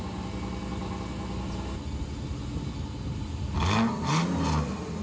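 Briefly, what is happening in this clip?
Mitsubishi Pajero's 3.8-litre 6G75 V6 heard at the tailpipe.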